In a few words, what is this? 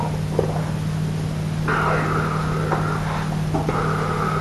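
drinking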